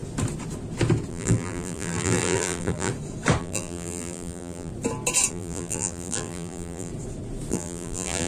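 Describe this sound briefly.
Halved apricots being tipped into a metal pot and pushed around by hand: soft rustling and wet thuds with scattered sharper knocks against the pot.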